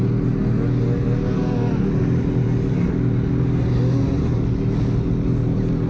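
Snowmobile engine running steadily close by, with faint brief rises in pitch about one and a half and three and a half seconds in.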